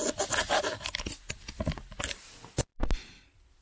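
Handling noise as a Rode VideoMic Pro Plus microphone plug is fitted into the DJI Osmo Pocket's audio adapter: scratching and small clicks, then a sharp click and a loud pop about three seconds in as the plug goes in. The sound then cuts out as the camera switches to the external mic.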